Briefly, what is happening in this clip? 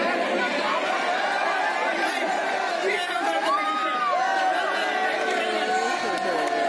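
Audience chatter in a large hall.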